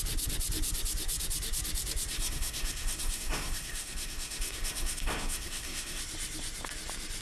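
Rapid, even back-and-forth scribbling of a red drawing stick on sketch-pad paper, with a few sharp ticks, the loudest about six and a half seconds in. It cuts off suddenly just before the end.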